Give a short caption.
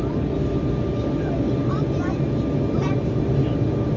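Steady cabin noise inside an Embraer 190 airliner taxiing on the ground: its twin General Electric CF34 turbofans running at low taxi power, giving an even low hum and rush with no change in pitch.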